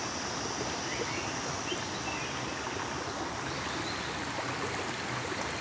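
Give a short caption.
Shallow rocky forest stream running steadily over stones. A steady high-pitched drone runs through it.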